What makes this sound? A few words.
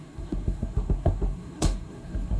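rubber stamp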